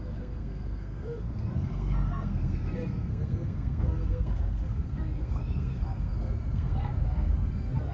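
Engine and road rumble of a Volare minibus heard from inside the cabin, growing louder about one and a half seconds in, with faint voices of passengers.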